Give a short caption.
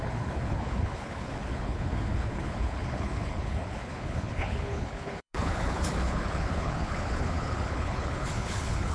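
Traffic on a wide city road: buses and cars passing close by.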